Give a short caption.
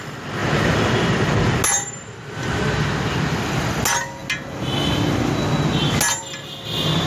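Blacksmith's forge work.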